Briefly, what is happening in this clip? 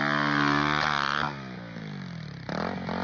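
A Honda Grom's swapped-in CBR250R single-cylinder engine is held at high, steady revs during a burnout.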